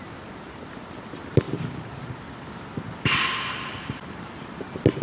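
A football struck hard with a firm-ground boot (Umbro Tocco Pro) for a knuckleball free kick: a single sharp thud about four and a half seconds in. A similar sharp thud comes about a second in, and a short rush of noise about three seconds in.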